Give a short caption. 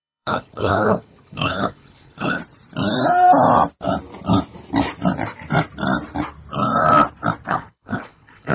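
Wild boar grunting.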